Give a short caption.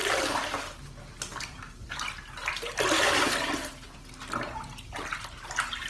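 Large sponge squeezed and wrung in a sink full of water, water streaming and splashing out of it.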